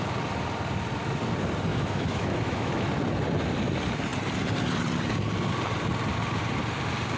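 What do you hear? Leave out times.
Motorbike riding along a rough concrete and gravel road: steady engine and road noise.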